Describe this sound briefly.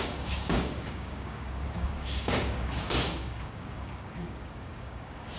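Boxing gloves smacking a trainer's focus mitts and padded body protector during pad work.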